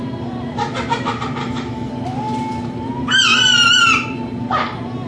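Pet lorikeet vocalising: faint chatter about half a second in, then a loud, harsh, high-pitched call lasting nearly a second about three and a half seconds in, and a shorter call about a second later.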